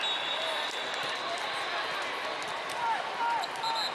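Echoing din of a large arena hall full of volleyball courts: volleyballs being struck and bouncing on the courts, voices, and a few short squeaks near the end.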